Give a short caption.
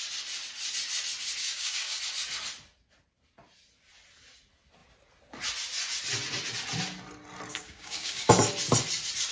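Dry rubbing noise in two stretches.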